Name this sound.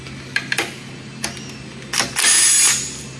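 cordless drill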